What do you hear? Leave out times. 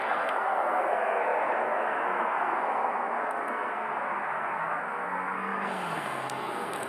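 Road traffic passing.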